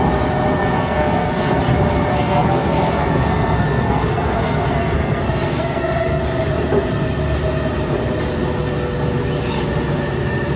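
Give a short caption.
Kawasaki C151 metro train running, heard from on board: a steady rumble of wheels on track, with a motor whine that slowly falls in pitch.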